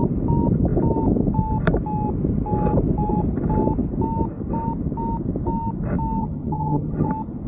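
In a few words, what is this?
variometer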